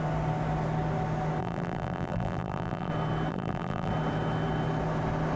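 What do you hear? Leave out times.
IGT AVP slot machine cabinet powering back up.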